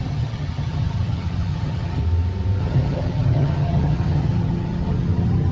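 Alstom Citadis light-rail train pulling away, heard from inside the car: a low rumble builds and the traction motors' whine climbs in pitch as it accelerates.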